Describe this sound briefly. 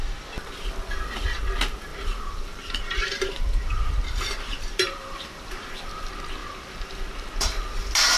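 Murukku deep-frying in hot coconut oil with a steady sizzle, while a perforated steel skimmer stirs and scrapes against the metal frying pan with scattered clinks.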